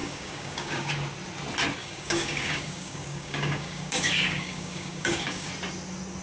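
Raw potato cubes being mixed by hand in a steel pot: irregular clicks and scrapes as the pieces knock and slide against the metal, over a faint low steady hum.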